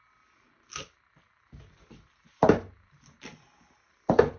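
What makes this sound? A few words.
knocks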